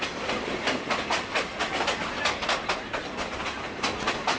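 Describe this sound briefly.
Passenger train cars rolling along the track, heard from an open-sided car: a steady rumble with irregular clicks and clacks from the wheels.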